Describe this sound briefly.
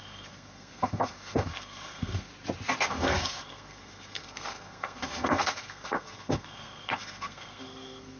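Hand work on a hydraulic pump at a workbench: tools and small metal parts clink, click and knock as they are handled and set down.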